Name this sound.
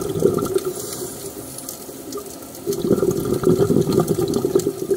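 water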